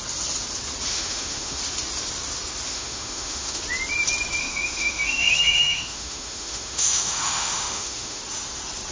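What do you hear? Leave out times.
High whistling.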